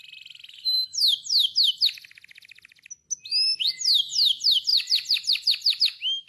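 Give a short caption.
Domestic canary singing in long rolling trills: fast runs of repeated notes that change pattern from phrase to phrase.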